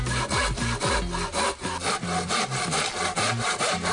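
Silky BigBoy folding hand saw cutting a straight cut into a wooden log, in quick, even back-and-forth strokes about three a second.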